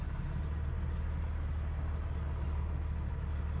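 Semi-truck's diesel engine running at low revs as the truck creeps through a yard, a steady low drone heard from inside the cab.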